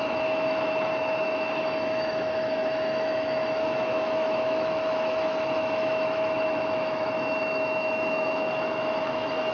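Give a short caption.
Boeing 747-400 freighter's four turbofan engines at takeoff thrust during the takeoff roll.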